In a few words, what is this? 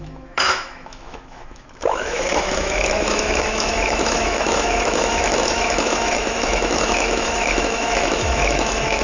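hand mixer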